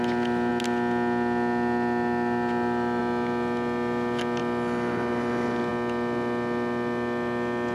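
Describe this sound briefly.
Hengli HSA1505 belt furnace running: a steady electrical hum at several pitches from its cooling blowers and ultrasonic belt cleaner, with scattered faint clicks.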